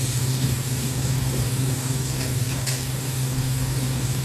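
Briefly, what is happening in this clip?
Chopped tomatoes sizzling in a metal frying pan on a gas stove, stirred with a metal spoon that scrapes lightly against the pan now and then. A steady low hum runs underneath.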